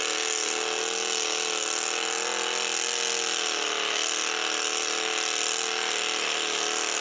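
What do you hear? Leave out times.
Super stock garden tractor engine running hard under load as it drags a weight-transfer sled down the pulling track.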